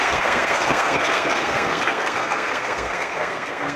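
Audience applauding a guest speaker's introduction, dying away near the end.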